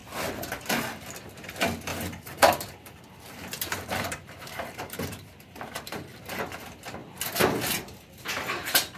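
Rustling and clattering of a wiring harness and sheet-metal parts being handled inside an opened gas furnace cabinet, with a sharp knock about two seconds in.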